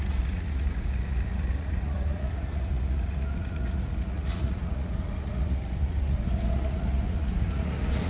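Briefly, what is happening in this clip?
Steady rumble of diesel construction machinery and road traffic.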